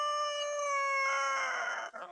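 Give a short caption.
Roosters crowing one after another.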